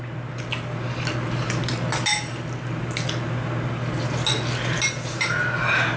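Metal utensils clinking and scraping against ceramic ramen bowls in scattered irregular taps while noodles are eaten, over a steady low hum.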